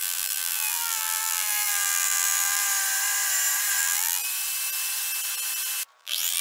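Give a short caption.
Circular saw mounted under a saw table running steadily.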